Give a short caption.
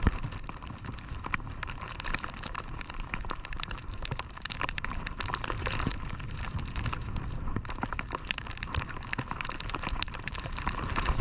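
Skis sliding and scraping over snow on a descent, with wind rushing over the camera microphone.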